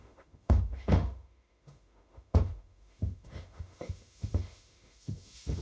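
A rubber ball kicked around a small carpeted room, with bare feet thudding as the players run: about ten irregular dull thumps, the loudest about a second and a half and two seconds in.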